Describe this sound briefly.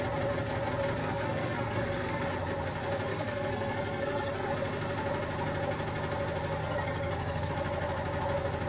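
Indesit front-loading washing machine spinning its drum at speed, running noisily with a steady hum and a fine rattling vibration.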